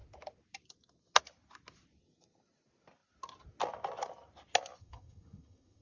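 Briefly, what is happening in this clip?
Scattered light clicks and taps from handling a rifle and gear at a wooden shooting bench, coming in small clusters.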